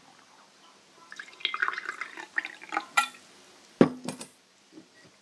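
Water poured from a bottle into a small drinking glass for about two seconds, then a few clinks and knocks as the bottle and glass are set on a wooden workbench, the loudest one about halfway through.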